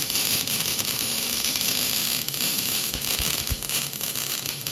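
Wire-feed (MIG) welding arc on steel bar stock, crackling and hissing steadily as a bead is laid.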